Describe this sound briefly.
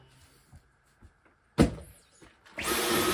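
Dyson V11 cordless stick vacuum running with a steady whine.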